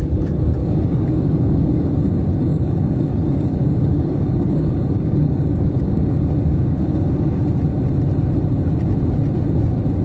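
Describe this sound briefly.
Jet airliner cabin noise by a window over the wing.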